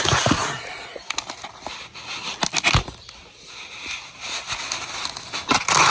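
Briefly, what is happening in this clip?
Cardboard shipping box being opened by hand.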